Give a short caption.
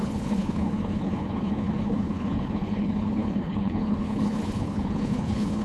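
The Cummins ISL9 diesel engine of a 2011 NABI 40-SFW transit bus, heard from inside the cabin, running steadily with a constant low drone. A few short high hisses break in now and then.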